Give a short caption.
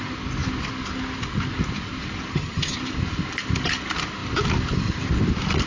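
Small clicks, taps and rattles of hands handling the circuit boards, wiring and plastic case of a Seaward Europa Plus PAT tester during reassembly, over a steady low hum.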